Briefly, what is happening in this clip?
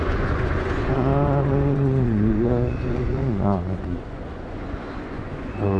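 Riding a Dualtron Thunder electric scooter: wind buffeting the helmet-mounted microphone and tyre rumble over the path, with the motors' whine gliding up in pitch several times as it accelerates.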